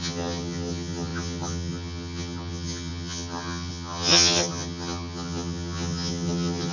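Close-up mouth sounds of eating instant noodle soup: steady chewing with small clicks, and a short slurp of noodles about four and a half seconds in.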